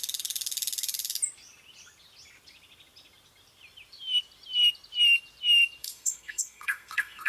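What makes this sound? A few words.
bird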